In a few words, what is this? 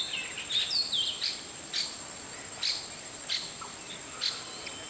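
bee-eater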